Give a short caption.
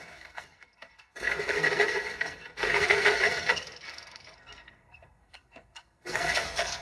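Glock 43X 9mm pistol firing several shots at irregular intervals in an indoor range.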